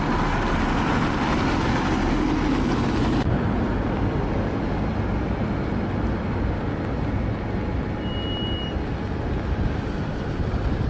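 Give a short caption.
Coach and passing traffic on a wet road: engine running and tyres hissing, building up as the coach pulls away.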